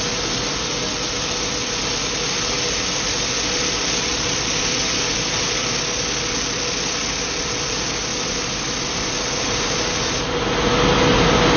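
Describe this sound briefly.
Handheld laser welding machine running with a steady hum and hiss and a constant mid-pitched tone.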